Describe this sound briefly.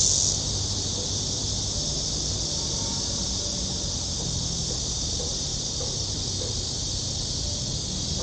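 Chorus of cicadas buzzing in a continuous high-pitched drone.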